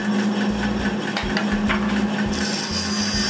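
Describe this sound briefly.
Band saw running and cutting through a small block of wood fed into the blade by hand.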